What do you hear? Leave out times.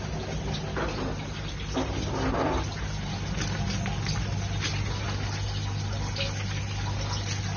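Water trickling and dripping in an aquaponic system over a steady low electric hum from its circulation pump.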